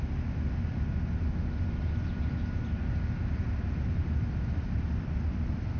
ERM fieldwork -Estonia mine soundscape
soundscape at the ESTONIA mine facility
Ida-Virumaa, Estonia, 2 July 2010